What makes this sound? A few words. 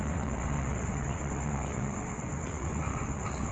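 background noise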